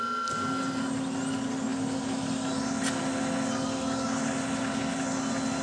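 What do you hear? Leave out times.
Brother DCP-L2540DW laser multifunction printer making a copy.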